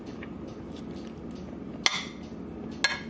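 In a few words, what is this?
utensil on plate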